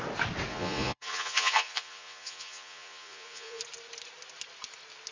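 Light, irregular clicks and ticks of a model diesel locomotive being handled, its body and chassis knocking as the body is fitted back on. One sharper click comes a little under two seconds in.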